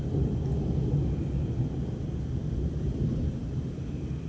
Sound effects > Natural elements and explosions
THUN-Samsung Galaxy Smartphone, CU Thunder, Big, Rumble Nicholas Judy TDC
Big thunder rumbles.
Phone-recording, rumble